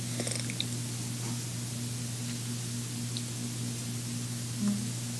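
A steady low hum with a faintly pulsing upper tone, with a few soft clicks and a brief higher hum about four and a half seconds in.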